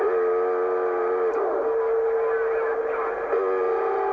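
Received audio from a Cobra 148GTL CB radio's speaker: a steady whistle on the channel, with a held chord of several tones, like a horn, sounding twice, over faint garbled distant voices.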